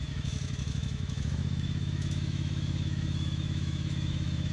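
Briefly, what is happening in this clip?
Quad (ATV) engine running close by and revving.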